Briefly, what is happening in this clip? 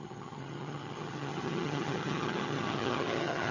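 GBRf Class 66 diesel locomotive.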